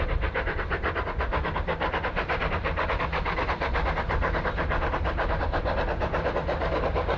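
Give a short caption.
Steam train running on the line with a continuous fast rhythmic clatter.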